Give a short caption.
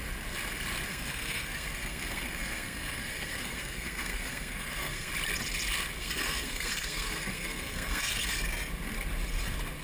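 Water rushing and splashing along a Laser dinghy's hull as it sails through a light chop, with wind buffeting the microphone.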